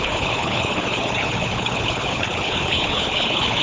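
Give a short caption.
Steady rushing of a shallow river running over gravel.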